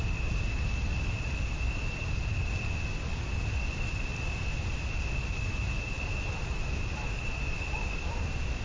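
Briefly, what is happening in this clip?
Crickets trilling continuously at one steady high pitch, over a low rumble of rain and distant thunder.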